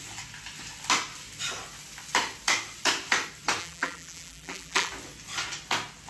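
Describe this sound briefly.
Steel ladle stirring and scraping a thick mashed-potato cutlet filling around a nonstick kadai, giving irregular clinks and scrapes of metal on the pan.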